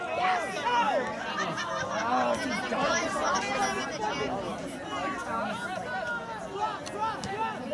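Several voices talking and calling out at once, overlapping in a steady chatter of spectators and players.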